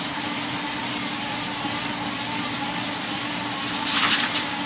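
Bicycle on an indoor trainer whirring steadily, with a short rustle of a handled paper sign about four seconds in.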